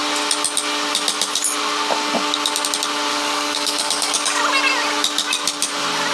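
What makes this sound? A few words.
mallet and chisel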